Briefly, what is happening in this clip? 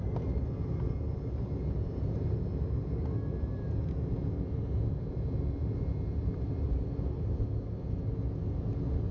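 Embraer 190's GE CF34-10E turbofan engines spooling up to takeoff power, heard from inside the cabin.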